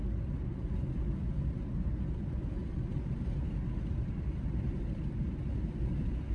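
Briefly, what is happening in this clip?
A car driving along a road at a steady speed: a continuous low rumble of tyres and engine, with a faint steady whine above it.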